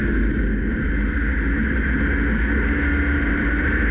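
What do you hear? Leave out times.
Grand National stock car's engine running hard at racing speed, heard from inside the cockpit: a loud, continuous drone whose pitch sags and climbs again a couple of times, over heavy wind and track noise.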